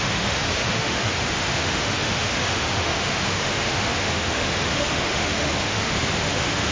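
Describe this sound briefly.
Rain Vortex, a 40-metre indoor waterfall, pouring in one column through the dome into its pool: a steady, even rush of falling water that does not change.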